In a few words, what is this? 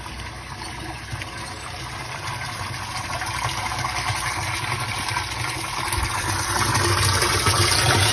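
running water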